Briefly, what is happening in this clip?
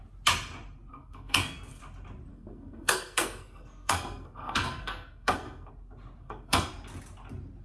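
Click-type torque wrench set to 360 N·m snapping over again and again as it is pulled on a bolt, about a dozen sharp metallic clicks at uneven intervals. Each click means the wrench has reached 360 N·m without turning the bolt.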